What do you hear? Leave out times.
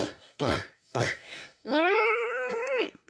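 A child's voice making play-fight noises: three short grunts, each falling in pitch.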